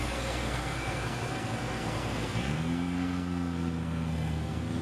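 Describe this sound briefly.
Heavy diesel truck engine labouring as the loaded Mitsubishi Fuso climbs a steep grade, growing louder as it approaches, mixed with the engines of passing motorcycles and cars.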